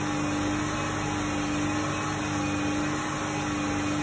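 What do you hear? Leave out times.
Dodge car engine running steadily at raised revs with a constant hum. It is held at about 3,000 rpm while BG engine cleaner, in place of oil, circulates through the engine.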